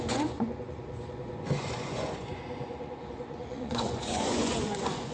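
Handling noise from clear plastic food tubs being moved about on a table: one sharp knock at the very start, then a few lighter knocks and clicks with rustling in between.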